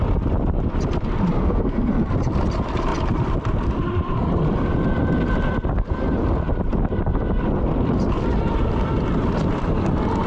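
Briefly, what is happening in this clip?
Ubco 2x2's two 1,000 W hub motors, one in each wheel, whining under way, the pitch rising and falling with speed over steady wind noise.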